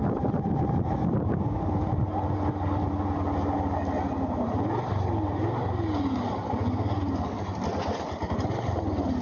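Motorcycle engine running under way as the bike rides along a street, its pitch holding steady at first, then rising and falling about once a second as the throttle is worked, over a rumble of wind and road noise.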